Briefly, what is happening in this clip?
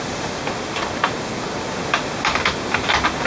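Plastic parts of an HP G60-230US laptop's case clicking and tapping as the partly reassembled top case and screen are handled and eased toward closing.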